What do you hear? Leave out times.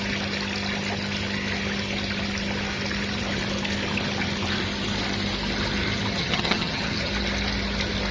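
Steady trickling of water running into a koi pond, with a steady low hum underneath.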